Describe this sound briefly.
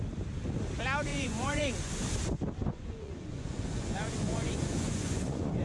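Wind buffeting the microphone of a camera carried by a cable-towed wakeboarder, with water rushing under the board.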